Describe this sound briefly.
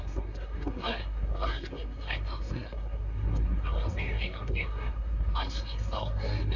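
Steady low rumble of a car's engine and road noise, heard from inside the cabin while it drives, with people talking over it.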